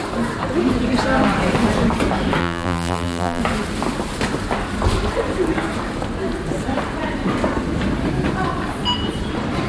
monheim, rathaus center, besucher + einkaufswagen
nachmittags in der einkaufspassage rathaus center, passanten, jugendliche, eine lange reihe von einkaufwagen
soundmap nrw:
social ambiences, topographic fieldrecordings